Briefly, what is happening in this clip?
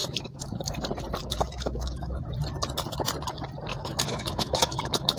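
Eating sounds up close: a man chewing rice and fried fish, with wet mouth sounds and many small sharp clicks of his fingers and a spoon against a ceramic plate.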